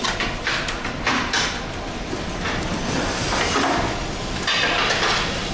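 Knocking and rattling of loose objects and fittings inside a ship's bridge as the ship works in heavy seas, with brief hissing swells, over a steady low rumble.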